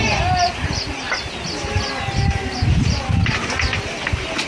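A few knocks, scuffs and clicks from climbing about on a wooden post and fence against a block wall. Behind them a faint high chirp repeats about three times a second.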